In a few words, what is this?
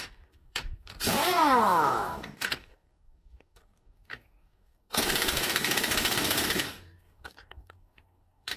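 impact wrench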